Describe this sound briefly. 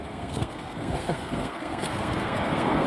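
A car passing on the street.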